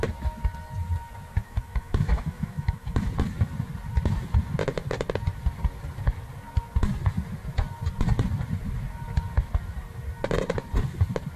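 Fireworks display: aerial shells bursting in irregular sharp bangs over a steady low rumble, with quick volleys of several bangs about four and a half seconds in and again near the end.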